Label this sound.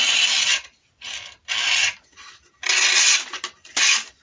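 leather edge beveler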